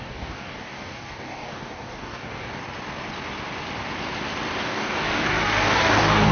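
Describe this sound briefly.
A road vehicle driving past close by.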